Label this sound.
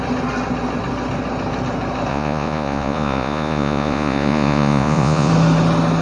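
car engine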